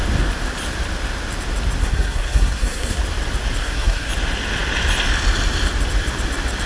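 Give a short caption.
Wind rumbling on the microphone with small waves washing against a rocky shore.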